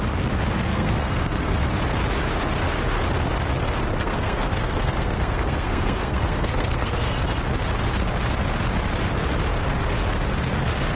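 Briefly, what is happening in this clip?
Loud, steady wind rush buffeting the microphone of a moving motorcycle, with a faint engine hum showing through now and then.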